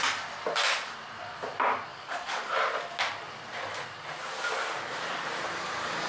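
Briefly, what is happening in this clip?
Hands knocking and tapping against the base of a roll-up banner stand while pressing the banner onto it: a series of sharp, irregular knocks and clatters.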